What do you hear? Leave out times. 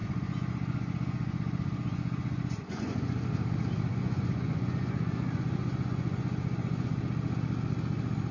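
Cub Cadet ride-on lawn mower's 22 hp petrol engine running steadily.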